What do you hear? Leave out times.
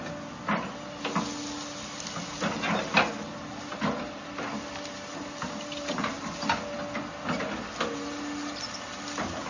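Doosan tracked excavator running with a steady hum while its grapple rake tears through dry brush, the brush crackling and branches snapping irregularly.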